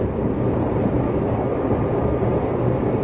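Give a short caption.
JR East 211 series electric multiple unit heard from inside the car, running steadily between stations: an even rumble of wheels on rail and running gear, with a thin steady whine above it.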